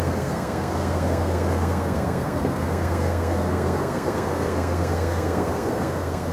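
Low, steady drone of a large ro-ro ferry's engines as the ship moves through the water, over an even background rush.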